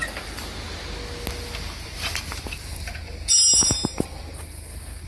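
Small clicks and knocks from handling a replacement fuel pressure regulator and tools under a car's hood. About three seconds in comes a bright metallic clink that rings, followed by a quick run of ticks, over a steady low hum.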